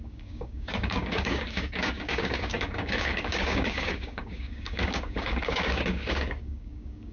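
Rustling and small clicks and knocks as things are rummaged through and handled by hand, an irregular run that stops about a second before the end.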